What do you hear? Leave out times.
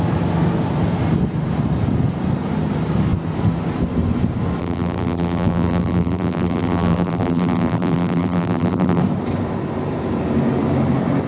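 Street traffic on a cobbled hill: vehicle engines running and a vintage electric tram passing, with a faint gliding whine.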